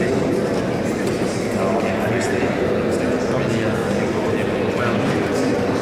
chatter before the concert, Rotermann Hall Tallinn
pre-concert talk in the large Rotermann grain hall
Tallinn, Estonia, 10 July 2011, 21:00